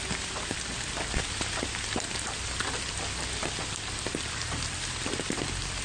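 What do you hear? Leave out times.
Steady rain falling: an even hiss with many separate drop hits, a couple of them louder.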